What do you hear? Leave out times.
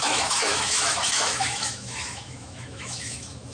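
Water splashing and sloshing in a baby bathtub as a baby is bathed.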